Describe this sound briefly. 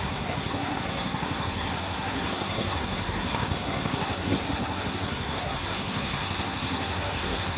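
Large band sawmill running steadily, its blade ripping a wood slab lengthwise.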